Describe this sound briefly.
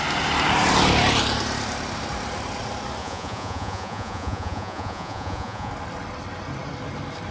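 Road traffic passing close by on a two-lane road.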